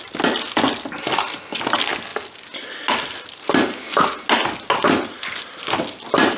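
A wooden spatula stirring a thick mix of pasta, chicken and crème fraîche in the nonstick cooking bowl of a Cookeo multicooker, in irregular strokes about two a second.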